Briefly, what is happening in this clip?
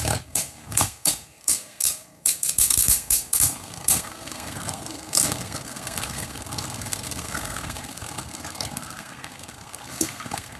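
Two plastic Beyblade spinning tops, Perfect Phoenix and Glide Ragnaruk, battling in a plastic stadium.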